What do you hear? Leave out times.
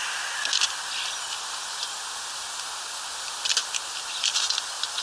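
Birds pecking at sunflower seeds and husks on a feeder tray: irregular sharp taps and clicks, some coming in quick clusters, over a faint steady hiss.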